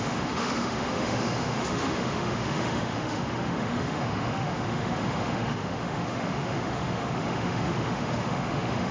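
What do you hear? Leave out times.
Train passing close by on the track: a loud, steady rumble of wheels on rail that holds for the whole stretch.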